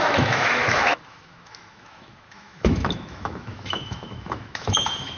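A short burst of cheering and clapping in the first second. From about three seconds in, a table tennis rally: the celluloid ball clicking off bats and table several times a second, some hits with a high ringing ping.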